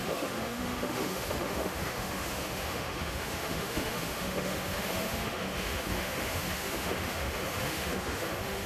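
Small fishing boat running at speed across open water: a loud, steady rush of motor, wind and water against the hull, with a faint low engine hum under it.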